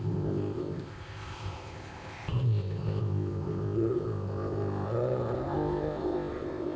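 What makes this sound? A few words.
car engine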